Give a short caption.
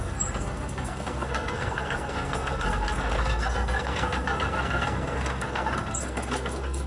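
Diesel engine of a small crawler bulldozer working.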